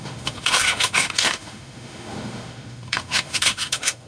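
Utensils clinking and clattering against pots and dishes as cooked food is served, in two quick runs of clinks, about a second in and again about three seconds in.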